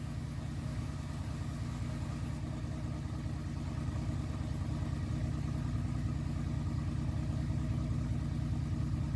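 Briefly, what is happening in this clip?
1996 Yamaha V-Max's 1200 cc V4 engine idling steadily through a Marving aftermarket exhaust as it warms up from a cold start.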